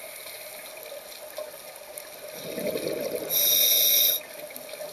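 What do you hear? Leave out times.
Scuba diver breathing through a regulator, heard underwater.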